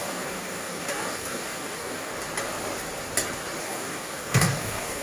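Egg curry gravy sizzling in a kadai as it is stirred with a spatula, with a few light clicks of the spatula against the pan and one louder knock late on.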